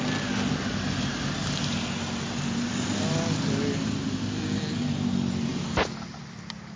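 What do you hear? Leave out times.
Engine running steadily close by, a low even hum, with voices in the background.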